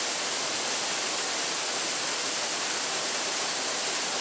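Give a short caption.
Small jungle waterfall pouring into a rock pool.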